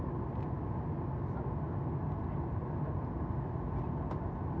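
Steady low rumble and air hiss inside a Boeing 737-800 airliner cabin before departure, with a few faint clicks.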